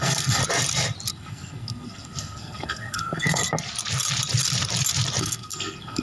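A cylindrical stone roller is rubbed back and forth over a flat grinding stone (sil-batta), crushing grated raw mango into chutney paste. It makes a scraping rasp in repeated strokes, with the grinder's bangles clinking now and then.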